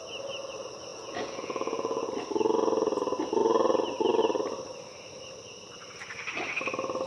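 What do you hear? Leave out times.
Mantled guerezas (black-and-white colobus monkeys) roaring.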